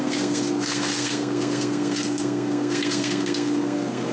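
Scattered short rustling and handling noises, thickest in the first second and a half, over a steady low hum.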